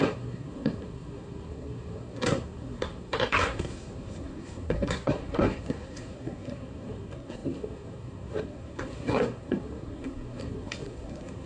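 Scissors scraping and snipping at a hard seal on a cardboard product box, with the box being handled and shifted on a table: about half a dozen sharp clicks and scrapes at irregular intervals.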